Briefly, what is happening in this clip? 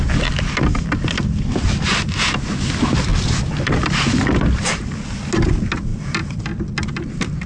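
Clicks, knocks and rattles of fishing gear being handled aboard a plastic fishing kayak as a lingcod is worked in a landing net with lip-grip pliers, over a steady low rumble of wind and water.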